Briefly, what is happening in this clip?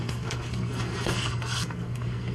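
Plastic snack bag crinkling as it is lifted and handled.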